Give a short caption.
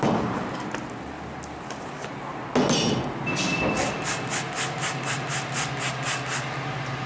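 Scattered knocks and clicks of hand tools on a shoe and workbench.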